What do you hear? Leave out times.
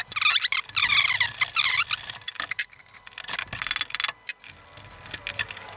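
Brake line flare nuts being unscrewed from a brake master cylinder with a spanner: metal-on-metal squeaking and scraping.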